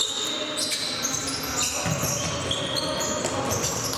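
Indoor futsal play: many short, high-pitched shoe squeaks on the sports-hall floor, with the ball being kicked and bouncing, in a reverberant hall.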